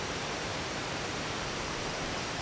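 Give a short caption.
Steady rushing of a river running over boulders.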